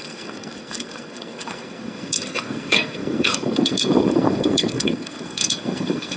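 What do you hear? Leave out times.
Light metallic clinks and small rattles of hand tools and metal parts being handled.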